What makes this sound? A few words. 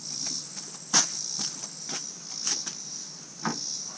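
insects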